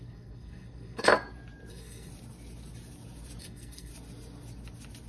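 A single metallic clank with a brief ringing tone about one and a half seconds in, from a metal sheet pan as raw pork pieces are turned over on it. Otherwise a low, steady background hum.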